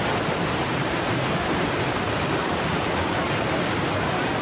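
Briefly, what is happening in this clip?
Fast white-water river rushing over rocks, a loud, steady, unbroken wash of water noise.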